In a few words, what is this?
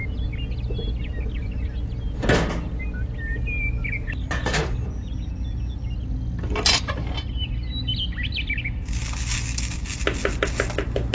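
model parts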